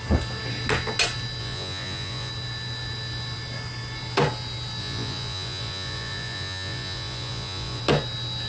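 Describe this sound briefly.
Malectrics Arduino spot welder firing weld pulses through handheld probes into nickel strip on cylindrical battery cells.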